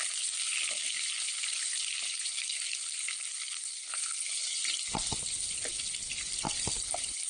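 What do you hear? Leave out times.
Sliced onions sizzling in hot oil in a nonstick pot, a steady high hiss, with scattered light clicks of a plastic spatula stirring against the pot. The onions are being fried slowly to make beresta (crisp fried onions).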